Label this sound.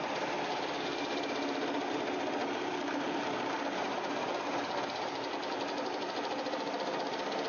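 reciprocating saw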